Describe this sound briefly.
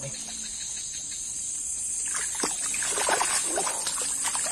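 A steady high-pitched chorus of night insects.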